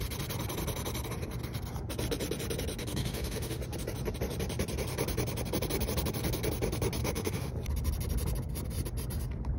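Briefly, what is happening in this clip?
Graphite pencil scratching on textured drawing paper, laying down quick back-and-forth hatching strokes and longer sweeping lines without pause.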